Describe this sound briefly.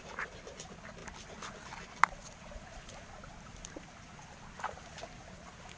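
Hands working spice marinade into raw chicken pieces in a steel plate.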